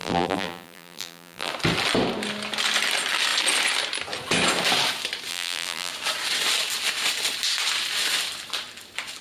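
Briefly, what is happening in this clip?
Bubble wrap and plastic packing crinkling and rustling as parts are unwrapped and pulled from a cardboard box, with scattered knocks and clinks of small metal parts and hardware being set down.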